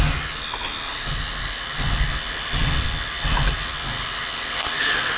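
Computer mouse clicking: a few sharp, separate clicks, with soft low thumps in between.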